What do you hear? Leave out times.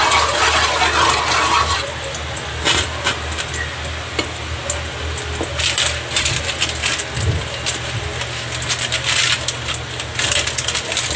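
Cooking oil in an aluminium wok.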